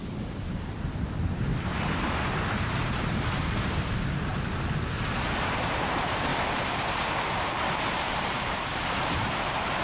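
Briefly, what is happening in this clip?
Sea waves washing on a shore.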